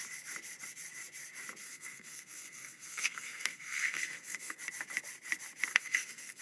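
Plastic hand burnisher rubbed rapidly back and forth over paper laid on an inked printing block, pressing the ink onto the paper. It makes a continuous run of short scratchy rubbing strokes that get louder about halfway through.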